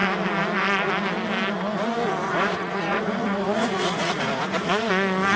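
Several motocross bikes' engines revving together, the pitch rising and falling as the riders throttle on and off.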